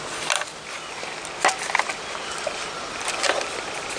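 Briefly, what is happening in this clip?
Gloved hands handling a plastic trail camera strapped to a tree.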